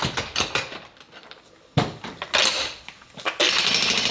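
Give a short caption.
Corded electric jackhammer breaking up a concrete floor slab: a few short bursts.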